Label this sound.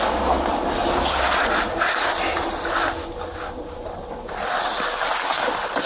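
clothing rustle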